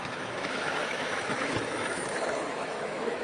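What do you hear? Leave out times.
Large-scale model train running along the layout track.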